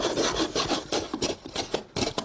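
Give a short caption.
Stanley 9 1/4 block plane taking quick, repeated strokes along the edge of a board, the iron shaving the wood in a rapid rasping rhythm as the edge is trimmed down to a marked line.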